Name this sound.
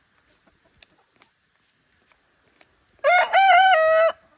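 rooster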